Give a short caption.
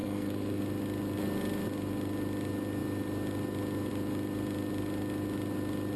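Schweizer 300 helicopter's four-cylinder Lycoming piston engine and rotors running steadily, heard from inside the open cockpit as a loud, even drone that holds one pitch throughout.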